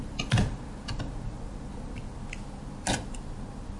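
Single key presses on a computer keyboard: two clear clicks about two and a half seconds apart, with a few fainter ticks between them.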